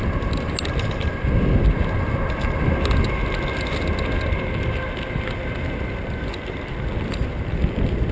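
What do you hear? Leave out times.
Mountain bike ridden over a dirt trail: a steady rumble of tyres and wind buffeting the handlebar camera's microphone, with sharp clicks and knocks from the bike over bumps.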